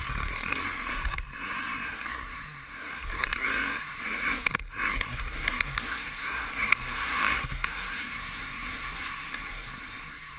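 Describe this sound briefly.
Motocross bike engine revving up and dropping back again and again as the rider works the throttle around the dirt track, heard from a helmet-mounted camera with wind on the microphone and a few sharp knocks from bumps.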